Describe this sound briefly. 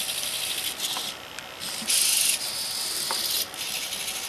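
Twelve hobby servo motors of a Meccano hexapod robot whirring as it walks.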